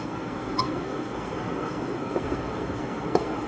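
A whiteboard marker squeaking and tapping faintly as a word is written, over a steady background hum.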